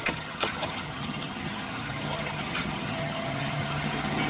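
Volkswagen Voyage's AP four-cylinder engine, heard from inside the cabin, pulling away with its note rising steadily as it revs. A sharp click comes about a quarter second in.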